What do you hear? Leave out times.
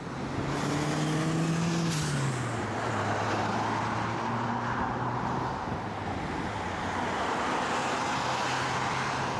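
Road traffic passing close by: vehicles go by one after another in swells of tyre and engine noise.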